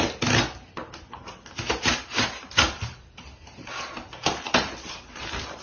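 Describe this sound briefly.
A cardboard shipping box being cut open and handled: a knife slicing through packing tape, cardboard scraping and flaps rustling. The noises come as an irregular string of scrapes and sharp knocks.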